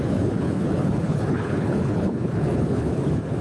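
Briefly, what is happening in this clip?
A small motorcycle's engine running steadily while riding through city traffic, mixed with the noise of nearby cars, motorcycles and a jeepney.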